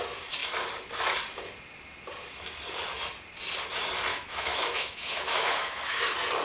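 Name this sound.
rubbing on wood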